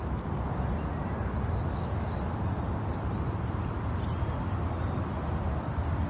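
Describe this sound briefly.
Steady rushing noise of the flooded river's fast-flowing water, with a low rumble underneath.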